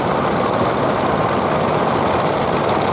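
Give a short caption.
Fishing boat engine running steadily at an even pace, with a dense rapid chug.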